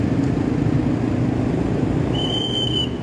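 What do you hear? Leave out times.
Steady engine and road noise of a vehicle riding through congested rush-hour traffic, with horns tooting.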